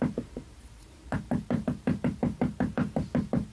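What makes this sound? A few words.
rubber stamp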